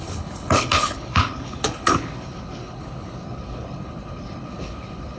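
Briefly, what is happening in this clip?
Large knife cutting through a rack of smoked pork ribs on a cutting board.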